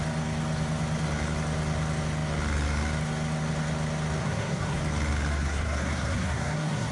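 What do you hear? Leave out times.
Gas engine of a self-propelled stump grinder running at high throttle while its cutting wheel grinds into a tree stump.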